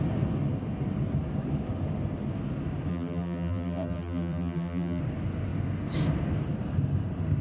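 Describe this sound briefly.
Steady low engine and tyre rumble heard inside a moving car's cabin, broken by a few brief sharp clicks or knocks.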